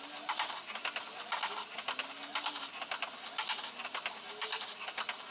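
MG996R servos of a 3D-printed robotic snake working through an inchworm motion: irregular sharp clicks and ticks, roughly two a second, over a steady hiss.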